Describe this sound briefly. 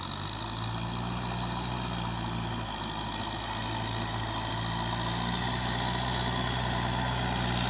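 Kubota M6040SU tractor's four-cylinder diesel engine running steadily as the tractor works across a flooded paddy, its pitch rising and falling slightly. It grows gradually louder as the tractor approaches.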